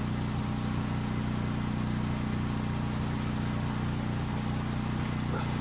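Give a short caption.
Steady low hum of an idling car engine.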